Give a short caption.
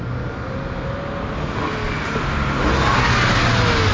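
A 2000 Honda Accord EX accelerates past with a clip-in turbo whistle in its exhaust pipe.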